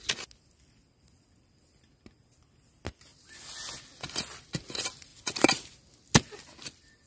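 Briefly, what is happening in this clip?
Bamboo shoots being snapped off and handled.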